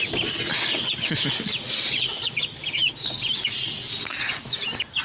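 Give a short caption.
Chicks and ducklings peeping constantly in short, high, rapid calls. A few sharp knocks come from the wire-mesh cage as they are handled.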